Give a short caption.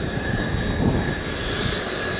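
Jet engines idling: a Mitsubishi F-2B's single turbofan with a T-4 trainer's engines alongside. They make a steady whine with several high tones over a low rumble. Gusts of wind buffet the microphone.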